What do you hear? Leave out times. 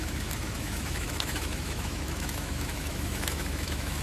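Bluegill fillets sizzling in a small pot on a camp stove: a steady frying hiss with scattered sharp pops.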